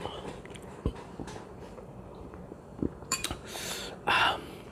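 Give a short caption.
Close-up eating sounds: chewing chicken biryani, with scattered light clinks and taps of a spoon on a plate.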